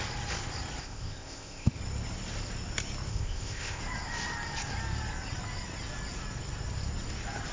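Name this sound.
rooster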